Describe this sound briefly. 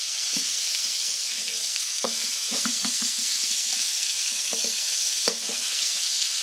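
Crucian carp frying in hot oil in a pan, a steady sizzle.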